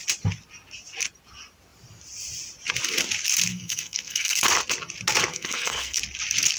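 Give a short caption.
Cardboard and paper packaging being torn and crinkled open by hand, in two busy stretches. Sharp clicks of hard plastic toy pieces being handled and twisted are scattered between them.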